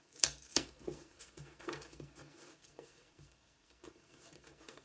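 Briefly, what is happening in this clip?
Gaffer tape being pulled off the roll and torn off in short rips, several times over, to tape down the lid of a small wooden box. Now and then a sharp knock as the box is handled on the bench.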